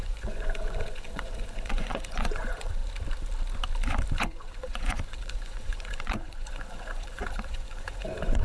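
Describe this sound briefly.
Muffled underwater noise picked up by a submerged camera.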